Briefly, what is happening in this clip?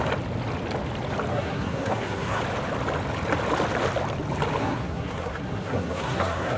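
Wind gusting on the microphone over choppy lake water lapping, in irregular surges with no steady tone.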